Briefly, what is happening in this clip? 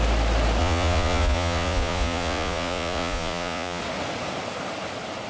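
Rushing whitewater, a steady hiss of churning water that fades out gradually.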